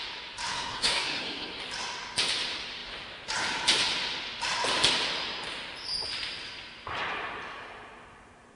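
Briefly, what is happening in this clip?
A rackets rally.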